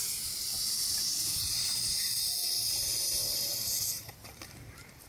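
Coke foam spraying out of the neck of a 3-liter soda bottle after Mentos were dropped in: a loud, steady hiss that cuts off suddenly about three and a half seconds in.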